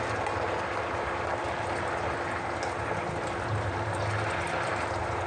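Soy and calamansi sauce simmering around pork chops in a nonstick pan, bubbling and crackling steadily, with light clicks of metal tongs against the pan as the chops are turned.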